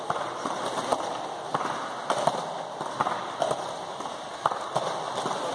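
Rapid rower-style sit-ups on foam floor mats: a run of sharp knocks and slaps, roughly two a second, as the body, arms and heels strike the mat with each repetition, over a steady noisy background.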